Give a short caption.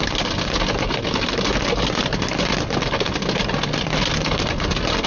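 Rain falling on a car's window glass, heard from inside the car: a steady patter of many small drop impacts over a low, constant rumble.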